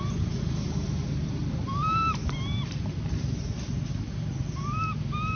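Infant long-tailed macaque giving short, high-pitched coo calls, each rising then dropping away. There is one call at the start, two louder ones about one and a half seconds in, and three in quick succession near the end.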